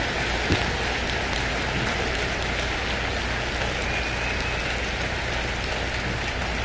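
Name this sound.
hiss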